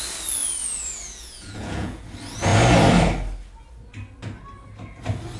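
Cordless drill-driver run in two short bursts: first a high whine that falls away as the motor spins down, then about two and a half seconds in a second brief pull of the trigger, rising and falling.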